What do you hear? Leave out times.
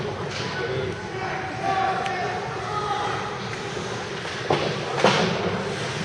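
Indoor ice rink during a youth hockey game: indistinct spectator voices echoing through the arena, with sharp knocks from play on the ice.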